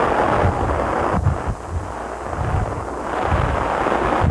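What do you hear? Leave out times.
Wind buffeting a camcorder microphone: a steady rushing hiss broken by irregular low rumbling thumps.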